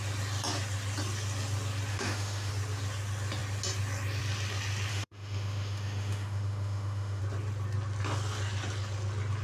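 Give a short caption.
Masala frying in an aluminium kadai, sizzling, while a metal spoon stirs and scrapes through it. The spoon clicks sharply against the pan a handful of times. A steady low hum runs underneath.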